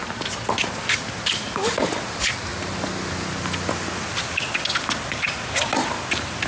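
Tennis balls being struck by rackets and bouncing on the court: a string of sharp pops and knocks, loudest about one and a half seconds in and again about five and a half seconds in.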